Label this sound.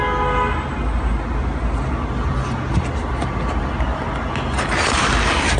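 handling noise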